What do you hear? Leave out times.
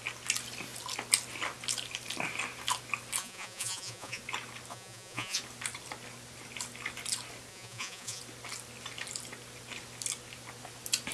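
A person chewing mouthfuls of cheesy spaghetti, with many small irregular mouth clicks and smacks.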